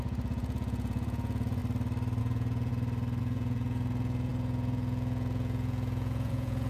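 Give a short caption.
Royal Enfield Bullet 350's single-cylinder four-stroke engine idling with separate firing beats.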